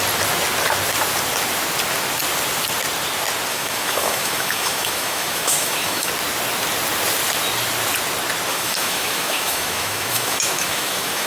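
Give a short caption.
Eating crispy deep-fried snake: irregular sharp crunches and clicks of chewing and handling the food, with a spoon clinking in a sauce bowl, over a steady hiss.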